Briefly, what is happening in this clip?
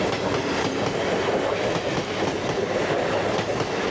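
Mumbai suburban electric local train (Western Railway EMU) running past on the adjacent track at close range: a loud, steady rumble with a dense run of wheel clicks on the rails.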